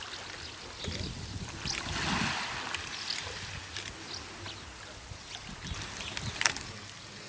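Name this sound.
waves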